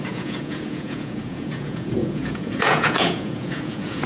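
Two sharp plastic clicks about three seconds in, the first louder, as the Neewer NW-561 speedlite's flash head is swivelled round by hand. The rest is faint handling and a low steady room hum.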